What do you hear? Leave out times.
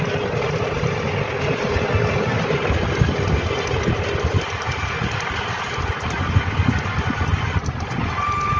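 Street traffic: motor vehicles running by.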